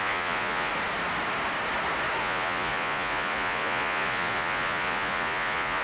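Studio audience applauding steadily, a long round of applause greeting a cast member's entrance, heard on an old radio broadcast recording.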